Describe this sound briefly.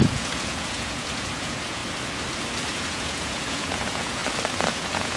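Steady rain falling on garden plants and ground, an even hiss.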